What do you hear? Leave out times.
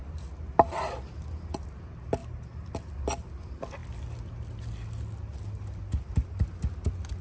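Knife slicing raw beef on a wooden cutting board: short spells of back-and-forth cutting strokes, with a few sharp taps of the blade against the board.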